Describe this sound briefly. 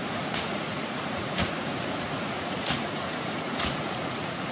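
Steady rush of flowing water.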